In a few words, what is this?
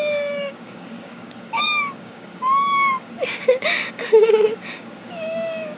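meow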